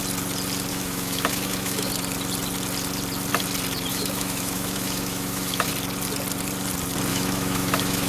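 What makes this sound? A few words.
small motor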